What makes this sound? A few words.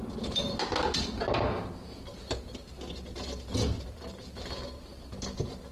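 wrench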